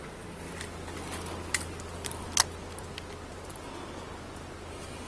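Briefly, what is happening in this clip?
A few faint sharp clicks and ticks.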